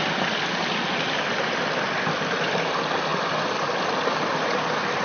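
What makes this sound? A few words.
stream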